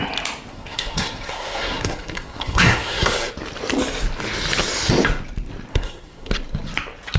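Eating sounds: chewing, mouth smacking and biting into a chicken leg by hand, with irregular sharp clicks and short rustling smears from fingers working food on steel plates.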